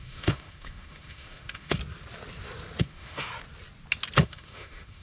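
A long-handled hoe striking red earth as it digs open a burrow: about five sharp chops roughly a second apart, each with a light metallic clink from the blade.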